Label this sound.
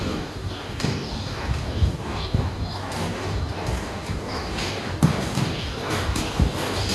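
horse hooves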